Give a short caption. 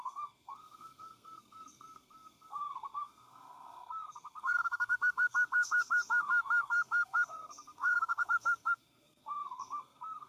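Zebra doves cooing in short staccato phrases.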